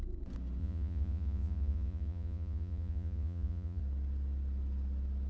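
A truck engine is brought up from idle to a raised, steady idle, heard inside the cab. There is a brief rise in pitch under half a second in, then a loud, steady low rumble.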